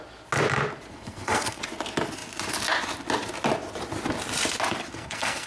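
Cardboard shipping box being opened by hand: a folding knife cutting along the top seam, then the cardboard flaps crinkling and rustling as they are pulled and the box is turned. The irregular scrapes and crackles are sharpest about half a second in.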